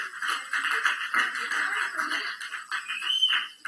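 Church congregation calling out and cheering in a continuous jumble of voices, with one high whoop that rises and falls near the end.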